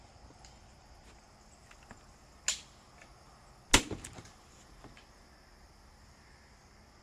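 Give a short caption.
HART hand staple gun driving staples into a wooden window frame.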